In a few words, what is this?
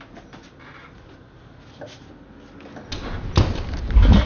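door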